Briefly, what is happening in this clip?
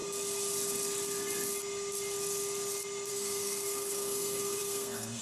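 Electrosurgical unit's steady activation tone as the needle-tip electrosurgery pencil cuts gum tissue.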